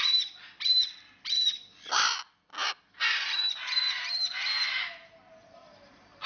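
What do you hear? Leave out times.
Blue-and-gold macaws squawking.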